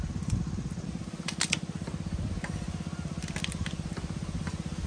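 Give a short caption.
Garlic cloves being peeled by hand and cut with a kitchen knife on a wooden chopping board: papery skins crackling and several sharp knife taps on the board. A steady low engine-like drone runs underneath.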